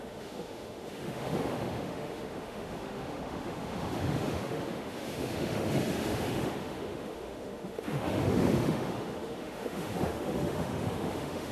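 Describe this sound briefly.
Ocean surf.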